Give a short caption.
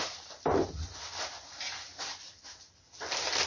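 Hands working fresh flowers and cellophane wrap into a funeral wreath.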